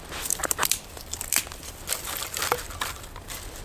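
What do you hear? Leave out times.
Dry twigs being snapped and laid onto an unlit fire lay.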